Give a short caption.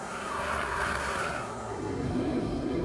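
Racing superbike engines heard from onboard cameras, running hard in a close pack with wind rush.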